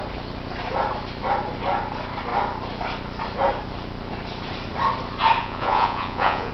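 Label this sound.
dog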